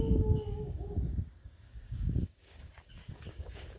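Wind rumble on the microphone, loudest in the first second and a half, with a steady held tone over it that falls slightly and stops about a second in. Then faint outdoor background with one more short rumble in the middle.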